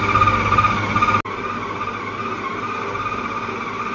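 Kenwood Cooking Chef stand mixer's motor running steadily as its dough hook kneads bread dough, a steady whine over a low hum. About a second and a half in the sound cuts off sharply to a quieter, similar whine.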